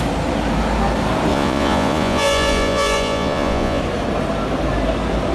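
A vehicle horn toots twice about two seconds in, a half-second blast followed quickly by a shorter one, over a steady low traffic rumble.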